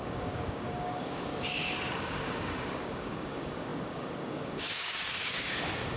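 Nankai 3000 series electric train standing at the platform, its equipment running steadily. Compressed air hisses out of the train's air system, briefly about one and a half seconds in and then louder for over a second about four and a half seconds in.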